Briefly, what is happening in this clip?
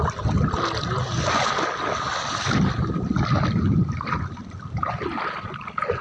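Shallow seawater splashing and sloshing irregularly around the legs of people wading through it.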